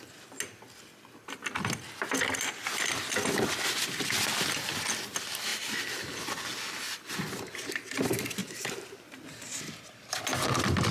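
Hands working hoses, electrical connectors and the brake booster vacuum pump loose in a car's engine bay: irregular rattling, clicks and rustling of metal and plastic parts, with a sharp click about half a second in.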